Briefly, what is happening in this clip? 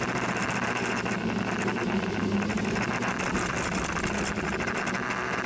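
Motor scooter engine running as it rides through traffic, its note changing with the throttle several times, over a steady hiss of wind and road noise.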